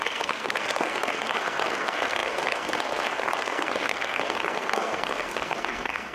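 Theatre audience applauding: many people clapping, starting at once, holding steady, then dying down near the end.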